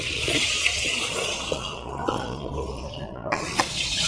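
Marinated chicken pieces sizzling in hot oil in a wide metal pan, with a steel spoon scattering small knocks and scrapes against the pan as it stirs and lifts the fried pieces. The hiss drops away for about a second and a half past the middle, then comes back suddenly.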